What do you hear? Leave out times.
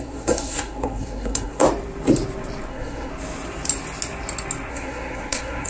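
Small metallic clicks and ticks from a Freetiger FT61 folding knife being handled. The blade swings open.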